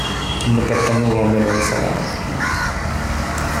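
Crows cawing a few times, mixed with a man's voice.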